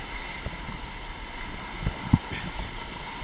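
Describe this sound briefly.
Steady rush of river water around a raft, with a few short dull thumps.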